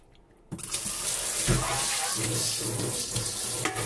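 Water running steadily into a kitchen sink, starting suddenly under a second in.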